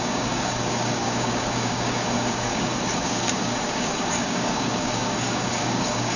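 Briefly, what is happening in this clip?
Steady low hum and hiss of room background noise.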